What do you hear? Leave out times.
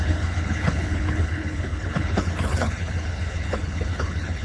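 Amtrak passenger train approaching and passing close by.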